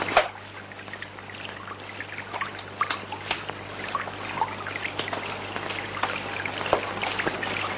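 Shower water running and splashing in irregular trickles, with a sharp click about half a second in, over a steady low hum.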